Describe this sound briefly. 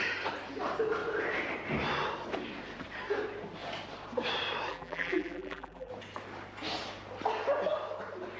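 A woman's nervous, uncontrollable fit of laughter in irregular breathy bursts, over a steady low hum.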